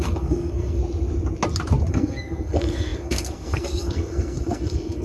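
Boat motor running at idle with a steady low hum, with scattered light knocks and taps of fish being handled at the gunwale.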